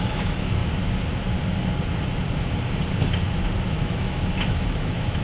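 Steady low rumble of shop background noise, with a few faint clicks spaced a second or more apart as a hand-pushed boring-bar cutter strokes along the steel gear blank in the lathe.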